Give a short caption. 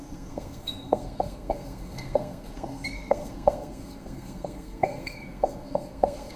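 Marker pen writing on a whiteboard: irregular taps and scratches as letters are stroked on, with short high squeaks here and there.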